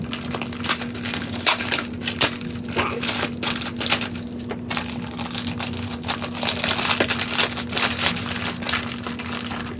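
A small cardboard pregnancy-test box and its wrapping being opened and handled: crinkling and tearing, with three sharp snaps in the first two and a half seconds.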